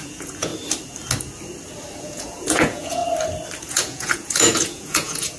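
Wire masher mashing soft roasted eggplant in a glass bowl: faint, irregular clicks and taps of the metal against the glass, with a little soft squishing.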